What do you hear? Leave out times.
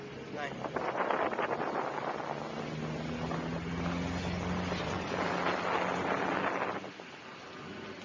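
Honda Gold Wing touring motorcycle riding at low city speed: a steady low engine hum.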